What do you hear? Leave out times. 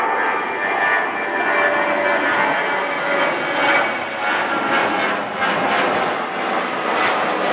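Boeing 737 jet airliner climbing out after takeoff, its twin jet engines at climb power: a loud, steady roar with crackle and whining tones, one of which falls slightly in pitch as it passes.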